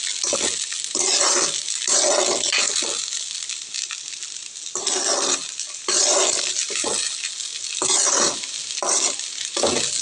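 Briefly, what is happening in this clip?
Ragi flour frying in ghee in a metal pan, sizzling steadily.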